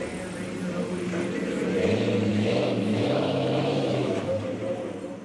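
Engine of a tall lifted pickup truck pulling away, revving up about two seconds in, then fading as the truck drives off.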